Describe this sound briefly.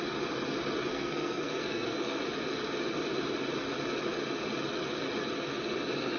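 Handheld gas torch flame burning with a steady hiss, heating a brass ring to flow solder into its joint.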